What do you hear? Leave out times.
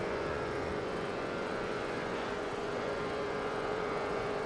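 Steady vehicle engine and street traffic noise.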